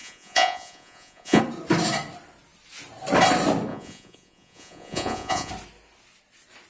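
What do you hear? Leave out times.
Steel ladle clinking against stainless steel cups a few times.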